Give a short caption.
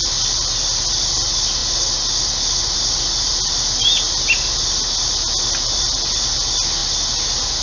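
Steady, high-pitched drone of a cicada chorus, with four short bird chirps scattered through it. Underneath runs a low, steady hum from an air conditioner.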